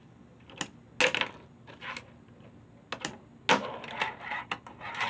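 Tech Deck fingerboard clacking on a wooden tabletop: a run of sharp, irregular clicks and knocks as the board is popped and landed, with a denser stretch of rolling and scraping about three to four seconds in.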